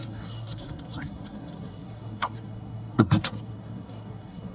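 Steady low hum inside a car cabin as the car idles in traffic, with scattered light clicks and two short louder knocks about three seconds in.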